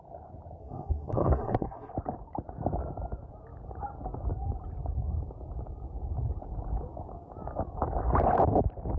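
Muffled sloshing and rumbling of shallow sea water around the legs of a wading angler, swelling about a second in and again near the end.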